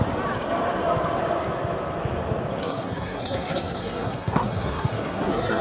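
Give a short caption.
Indoor volleyball play in a large hall: the ball being struck and bouncing on the court, sneakers squeaking, and players calling out.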